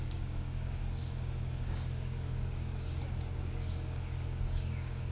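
Garbage truck's diesel engine running with a steady low drone, while a bird gives repeated short, falling chirps.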